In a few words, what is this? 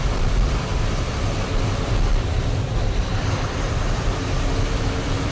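truck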